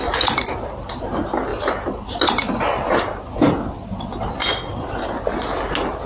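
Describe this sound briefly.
Irregular clicks, knocks and light rattles of hard objects being moved or stepped on.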